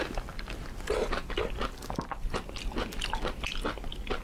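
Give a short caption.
Close-miked biting and chewing into a frozen peach, dense with small wet clicks, with a few longer sucking sounds at the juicy flesh.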